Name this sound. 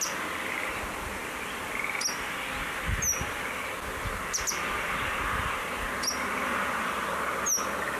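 bird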